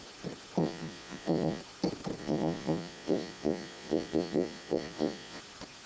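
Pen tip tapping and scraping on a writing surface as words are handwritten: a string of faint, short knocks, about three a second, at uneven spacing.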